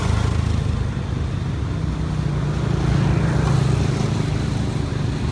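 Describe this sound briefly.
A motor vehicle's engine running.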